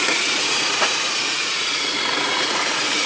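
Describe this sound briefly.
Small electric motor of a radio-controlled 4x4 drift car whining, its pitch rising and falling as the car speeds up and slows through drifts, over a steady hiss.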